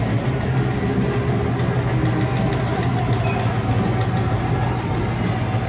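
Steady low hum of room ambience, even throughout with no distinct events.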